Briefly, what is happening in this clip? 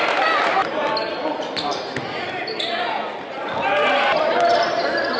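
Live game sound of high school basketball in a gym: the ball bouncing on the hardwood floor amid indistinct shouts and chatter from players and spectators, echoing in the hall. Louder swells of voices come and go with the play.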